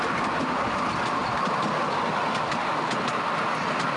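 Miniature railway carriage rolling along 7.25-inch gauge track: a steady running rumble with scattered sharp clicks of the wheels over the rails, mostly in the second half.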